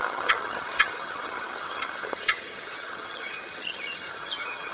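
A handful of faint, scattered clicks in the first couple of seconds, then quieter, as hands work a loosened oil pan bolt out of a 2004 Saturn Ion's oil pan. A few faint bird chirps near the end.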